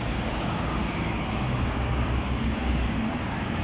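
Steady low background rumble with an even hiss over it, holding at a constant level with no distinct events.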